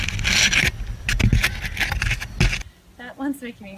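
A giraffe's tongue and lips licking and knocking against the camera, many quick clicks and knocks over wind rumbling on the microphone. After a cut about three seconds in, a person's voice speaks briefly.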